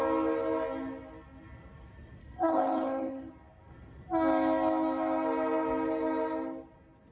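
A diesel freight locomotive's air horn blows three blasts, long, short, long, each a chord of several notes held steady. It is the end of a road-crossing warning as the locomotive nears a grade crossing.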